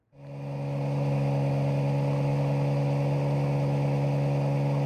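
Johnson outboard motor running loud and steady at a constant throttle, pushing the boat along, with water rushing in the wake. It comes in about a third of a second in and holds an unchanging engine note.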